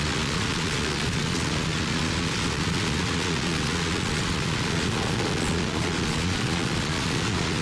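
Steady, even hiss of noise that does not change.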